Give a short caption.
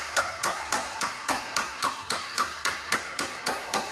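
A hand hammer striking a sheet-metal flange clamped in a hammer-forming jig, knocking the flange over flat.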